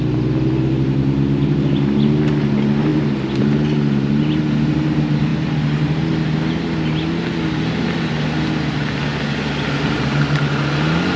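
Jeep Wrangler's engine running as it crawls up a rutted dirt trail, its note rising and falling with the throttle. A rising hiss builds in near the end.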